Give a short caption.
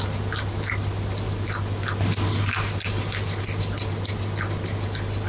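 Domestic cat crunching dry kibble.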